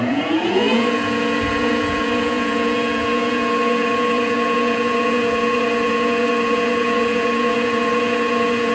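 Victor metal lathe's headstock and inverter-driven three-phase motor starting up and winding up to speed over about a second and a half, then running steadily at about 900 RPM with an even whine of several tones.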